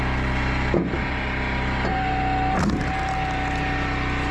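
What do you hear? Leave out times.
Engine running steadily while a hydraulic log splitter works.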